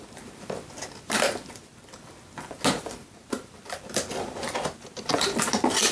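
Cardboard box being opened with a pocketknife, the blade cutting at the end flap: a few separate clicks and scrapes, then a quicker run of cardboard scraping and rustling near the end.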